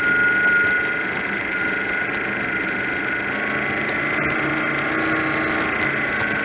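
Offshore powerboat running at speed: a steady engine drone with a high whine over it that shifts in pitch around the middle, mixed with rushing water and spray from the wake.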